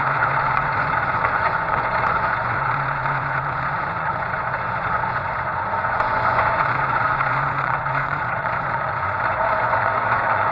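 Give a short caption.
Engine of a side-by-side off-road vehicle running while it drives across sand, its pitch rising and falling repeatedly as the throttle is worked.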